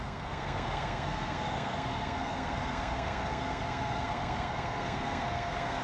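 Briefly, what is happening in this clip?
Diesel engines of large Versatile farm tractors running as the machines are moved.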